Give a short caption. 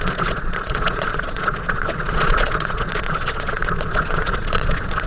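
Rain drops hitting close to the microphone, a steady dense crackle of small ticks over the hiss of wet traffic.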